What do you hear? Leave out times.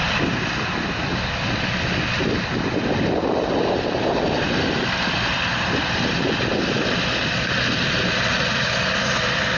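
John Deere 7230R tractor's six-cylinder diesel engine running under load while pulling a seed drill.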